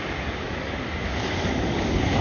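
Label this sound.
ocean waves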